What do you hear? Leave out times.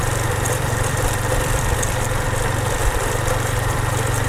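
Motorcycle engine running at a steady pace as the bike is ridden along a rough road.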